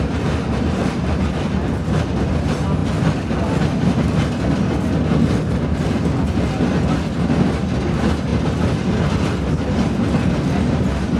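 Heritage railway carriage running along the track, heard from inside with the window open: a steady low rumble of wheels on the rails.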